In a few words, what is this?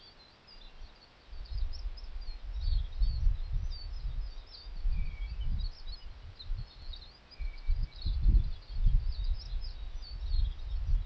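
birds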